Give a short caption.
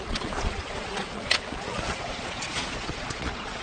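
A mountain stream rushing steadily over stones, with a few sharp clicks and knocks over it.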